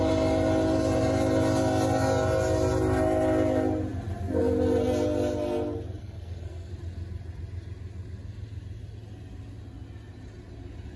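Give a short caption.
CSX freight locomotives sound their air horn in long blasts for a grade crossing.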